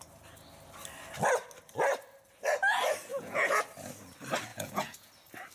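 Dogs barking and yipping excitedly at play: a quick run of loud barks starts about one and a half seconds in and dies down after about five seconds into fainter yips.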